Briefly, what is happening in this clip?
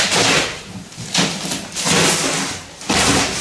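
Packing tape on a cardboard carton being sliced with a box cutter and ripped free.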